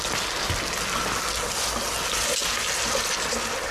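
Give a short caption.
Onions and garlic sizzling in a pot, a steady frying hiss, with small clicks as a wooden spoon stirs them.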